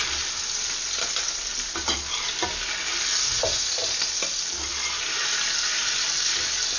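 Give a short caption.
Meatballs frying in hot sunflower oil, sizzling steadily, with scattered clicks and scrapes of a spatula against the frying pan as they are lifted out.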